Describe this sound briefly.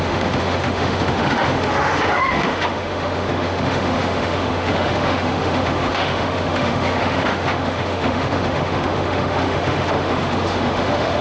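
Heavy diesel engine running steadily.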